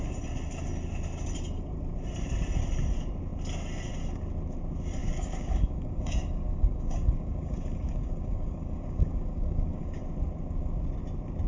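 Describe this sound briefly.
Engine of a self-propelled hydraulic boat trailer running as it carries a cabin cruiser slowly across the yard.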